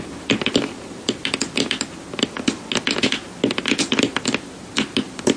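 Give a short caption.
Long fingernails tapping and scratching on a hard, glossy plastic face mask: quick, irregular clicks in flurries, with scratching between the taps.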